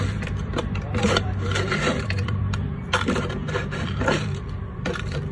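Irregular scraping and rubbing knocks over a steady low hum, which fades about two and a half seconds in.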